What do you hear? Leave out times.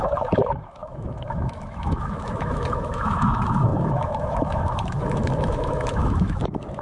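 Muffled underwater rumble and water noise from a camera held under water, with a steady hum running through it.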